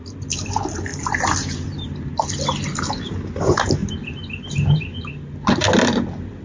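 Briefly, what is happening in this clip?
Water dripping and splashing around a plastic fishing kayak, with irregular clicks and knocks of rods and gear handled on the deck.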